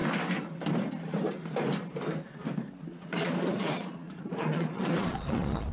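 Metal and plastic scrap clattering, knocking and scraping as a partly stripped microwave oven is pushed into the back of a car crammed with scrap, in a series of irregular bangs, the loudest about three and a half seconds in and right at the end.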